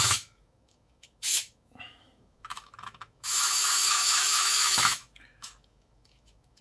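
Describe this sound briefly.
Electric precision screwdriver driving a screw.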